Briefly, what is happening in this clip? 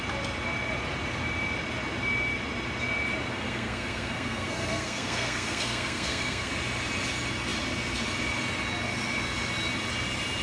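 Heavy vehicle engine running steadily amid street traffic.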